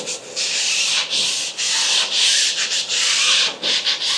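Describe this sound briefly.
Coarse abrasive pad scrubbed back and forth by hand over the oiled cast-iron table of a Felder K500 saw: a scratchy rubbing hiss in quick strokes, with a few short pauses.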